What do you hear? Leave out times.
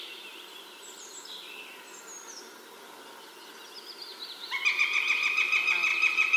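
Northern goshawk giving its rapid kek-kek-kek call.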